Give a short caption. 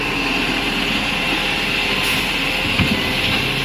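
Iveco Stralis side-loading garbage truck working at the kerb: its hydraulic bin-lifting arm runs with a steady high whine, while the engine revs up in rising pitch as the arm lifts and tips a bin, with a few sharp clunks.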